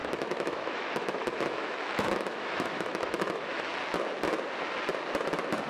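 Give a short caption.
Aerial fireworks display: a dense, unbroken run of pops and bangs from shells and crackling stars bursting overhead, loud throughout.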